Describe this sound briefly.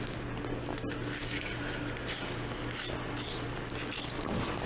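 Irregular short swipes of a 6-inch curved Victorinox knife slicing and scraping through thick, dry bison hide as it is pulled away from the carcass, over a steady low hum.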